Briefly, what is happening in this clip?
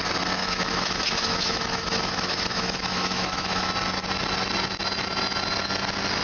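Ford Fiesta race car's engine heard from inside the stripped cabin, running hard under acceleration.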